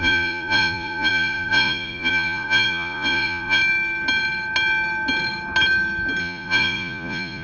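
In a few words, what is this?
crossing bell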